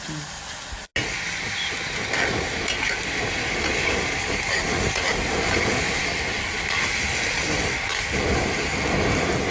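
Chopped meat sizzling as it fries in a wide metal pan, with a metal spoon scraping and clinking against the pan as the pieces are stirred. The sizzle cuts out briefly about half a second in, then carries on louder, the spoon clinks standing out over it.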